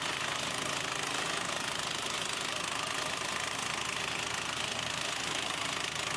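Compact LGW tractor running under load, driving a PTO-powered branch chipper with two knives and hydraulic feed rollers as branches are fed in and chipped. A steady, dense mechanical noise with no let-up.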